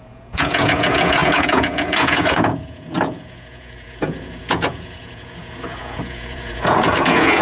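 Electromechanical pinball machine mechanism clattering: a dense run of rapid relay clicks for about two seconds, a few single clicks, then another dense clatter near the end.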